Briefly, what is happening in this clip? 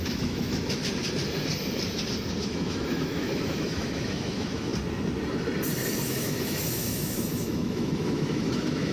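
Freight train of sliding-wall covered wagons rolling past: steady running noise of steel wheels on rail.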